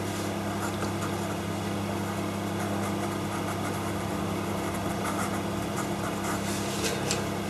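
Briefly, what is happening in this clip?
A pastel pencil scratching faintly on pastel paper as it shades, over a steady low electrical hum.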